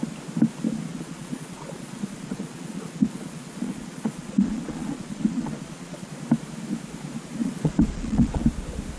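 Muffled underwater sound through a GoPro's waterproof housing: a low rumble of moving water with about half a dozen sharp knocks at irregular intervals.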